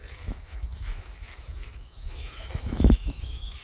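Footsteps on a hard brick-paved barn floor scattered with debris, a few separate steps with the loudest about three seconds in, over a low rumble on the microphone.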